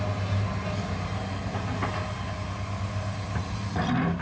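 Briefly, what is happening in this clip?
New Holland E245 crawler excavator's diesel engine running steadily, broken by loud crashes of concrete and brick rubble as the bucket dumps debris into a dump truck's steel bed and digs into the rubble pile.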